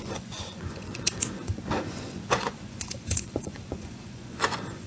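Small plastic LEGO bricks clicking as they are handled and pressed together by hand: scattered faint clicks and snaps, the sharpest about three seconds in.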